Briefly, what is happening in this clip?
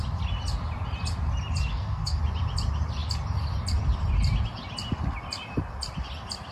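Outdoor ambience of birds chirping.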